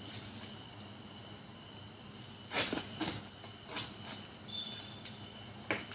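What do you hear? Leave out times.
Steady night chorus of crickets trilling, broken by a few sharp clicks and knocks.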